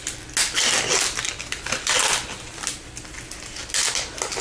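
Foil wrapper of an Upper Deck hockey card pack crinkling and tearing open in the hands, with cards being handled; several sharp crackles about half a second, one and two seconds in, and again near the end.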